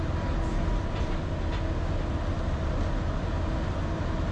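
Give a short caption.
Walt Disney World Mark VI monorail running along its concrete beamway, heard inside the passenger car. A steady low rumble with a constant hum of a few steady tones, unchanging throughout.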